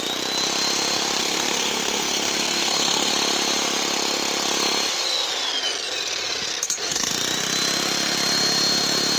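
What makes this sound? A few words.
breaker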